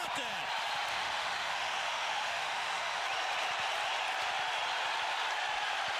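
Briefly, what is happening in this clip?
Large baseball-stadium crowd cheering and clapping on its feet, a steady wash of crowd noise.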